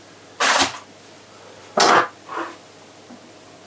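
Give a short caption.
Kitchen handling sounds while quiche pastry is trimmed and pressed into a dish: irregular clicks, knocks and clatter of a knife, chopping board and dish, with a few longer scraping rasps.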